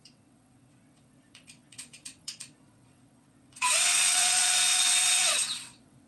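Makita HS301D CXT cordless circular saw switched on and run free in the air with no cut for about two seconds: a loud steady whine that ends quickly as the trigger is released and the blade winds down. A few light clicks of handling come before it starts.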